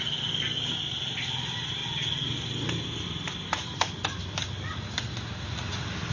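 A small engine idling steadily under a steady high-pitched whine, with plastic bags crinkling and a few sharp clicks between three and five seconds in as food is bagged.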